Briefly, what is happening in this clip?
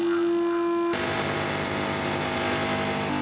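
Dense droning soundtrack of layered sustained tones over a noisy hiss.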